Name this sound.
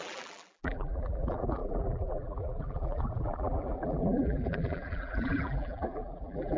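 stream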